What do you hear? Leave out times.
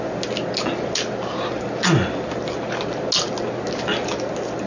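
Close-up wet eating sounds of a person gnawing sticky glazed chicken wing meat off the bone: irregular lip smacks, sucking and licking of fingers. Three short low sounds falling in pitch come from the eater's throat.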